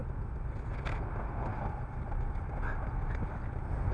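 Steady low hum of a stopped car idling, heard from inside the cabin, with faint muffled voices now and then.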